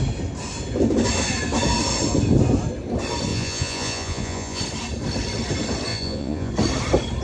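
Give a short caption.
Passenger train running, heard from inside the coach: a steady rumble of wheels on rail with short knocks over the rail joints and points.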